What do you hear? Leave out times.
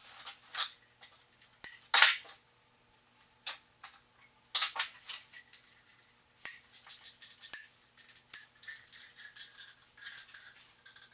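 Hand tools and pieces of wood being handled while fitting skirting board: irregular sharp clicks, taps and clatter.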